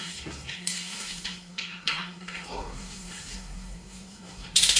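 A 3/8-inch click-type torque wrench works the connecting-rod cap bolts of a small-block Chevy 350 on the 20 ft-lb pass. There are a few faint ticks of the tool being handled, then a short ratcheting rattle near the end as the wrench is swung back on the bolt.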